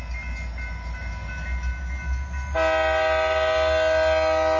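Diesel freight locomotive rumbling through a grade crossing. About two and a half seconds in, its air horn comes in loudly and holds, several notes sounding at once over the engine noise.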